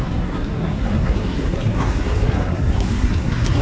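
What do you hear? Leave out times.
Wind rumbling on the microphone, with choppy river water lapping and splashing against a small boat's hull in small faint ticks and splashes.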